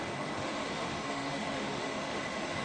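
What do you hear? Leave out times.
Cessna 208 Caravan's single turboprop engine and propeller at power during the takeoff roll, heard inside the cabin: a steady loud rush of noise with a constant high whine on top.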